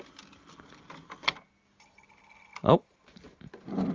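CD player disc tray closing and the transport loading the disc: small plastic clicks and rattles, then a short steady whine as the disc spins up. The disc reads straight away now that the laser power trimmer has been adjusted.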